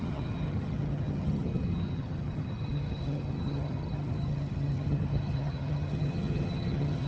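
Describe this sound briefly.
Union Pacific SD70ACe #1979 and trailing diesel locomotives moving slowly, a steady low diesel rumble that swells and eases, with thin steady high tones above it.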